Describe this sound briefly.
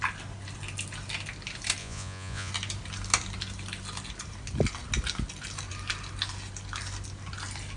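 A Rottweiler-cross puppy chewing frozen raw chicken bones: irregular sharp clicks and crunches of teeth on bone.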